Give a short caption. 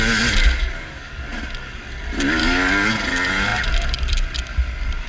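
Dirt bike engine revving up and down over and over as the rider works the throttle through a slick, muddy trail.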